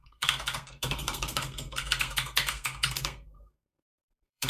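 Computer keyboard typing: a quick run of keystrokes for about three seconds, then a pause and a single key press near the end.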